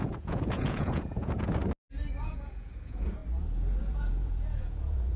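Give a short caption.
Wind buffeting the microphone of a camera riding in an open-sided truck, gusting hard and unevenly.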